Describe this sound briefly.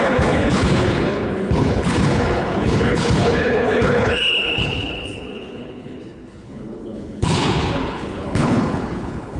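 Volleyball play in a large gym: thuds of the ball being struck and bouncing on the wooden floor, shoes on the floor and players' voices.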